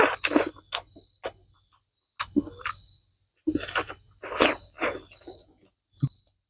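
Close-up eating sounds of a man biting into and chewing a fried broiler chicken leg: wet chewing, tearing of meat and lip smacks, in short bouts with brief pauses between. A thin, steady high insect trill, like crickets, sounds under the chewing.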